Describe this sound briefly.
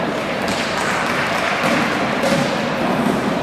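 Echoing gymnastics-arena ambience: indistinct chatter and voices in a large hall, broken by repeated thuds and knocks from gymnasts on the apparatus and landing on the mats and sprung floor.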